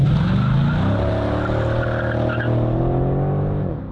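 The 6.4-litre 392 HEMI V8 of a 2012 Dodge Charger SRT8 Super Bee accelerating hard, with the tyres squealing. It starts suddenly, and the engine note climbs over about the first second, then holds and rises slowly before dropping away near the end.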